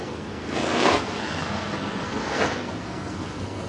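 Super Late Model dirt-track race car engine running at speed on the track, swelling as a car passes about a second in, with a smaller rise a little after two and a half seconds.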